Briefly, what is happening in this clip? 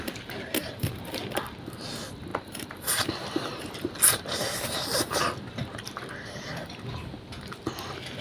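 A child eating chicken instant ramen noodles.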